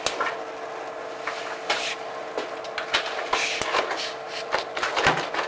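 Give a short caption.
Chimney inspection camera and its push rod scraping and knocking irregularly against the inside of a heating flue as it is lowered.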